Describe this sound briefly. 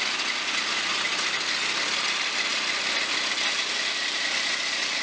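Small petrol engine of a portable circular-blade log sawmill running steadily as it saws timber, with a steady high whine over the engine noise.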